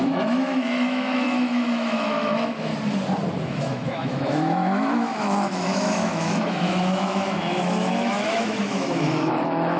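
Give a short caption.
Small rally hatchback's engine revving hard and dropping back over and over as it is driven through tight turns, with stretches of tyre squeal.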